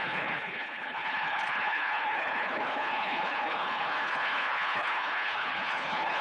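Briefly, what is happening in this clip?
Boeing 777-300ER's GE90-115B turbofan engines running loud on the runway: a steady jet roar with a clear fan whine.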